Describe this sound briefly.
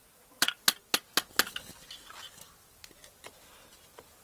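Sharp metallic clicks from steel binder clips being handled on a metal stencil frame: a quick run of about six clicks.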